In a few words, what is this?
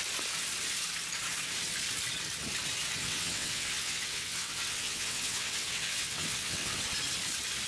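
falling scrap metal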